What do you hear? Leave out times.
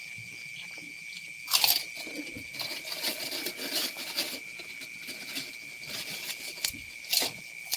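Scattered sharp crunches and crinkles of fried kerupuk crackers and plastic wrapping as people eat with their hands.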